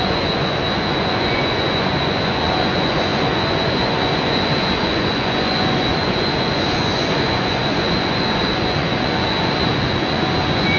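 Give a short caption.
Steady outdoor ambient noise: an even rumble with a thin, steady high whine over it and no single event standing out.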